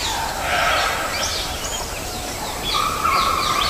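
Forest ambience: many small birds chirping in quick, repeated, falling notes. A steady whistle-like tone joins about three seconds in.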